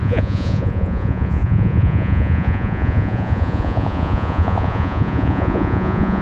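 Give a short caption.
Many stopped cars idling with a steady low rumble, with the voices of a crowd gathered among them.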